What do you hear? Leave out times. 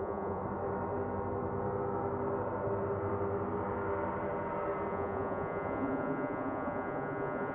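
A triple gong bath: three large gongs, including a Paiste gong and a Mars planet gong, struck softly and repeatedly with a fleecy beater, so their tones blend into one continuous, swelling wash.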